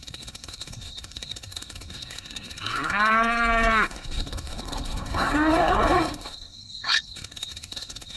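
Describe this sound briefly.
Cattle mooing: several calls.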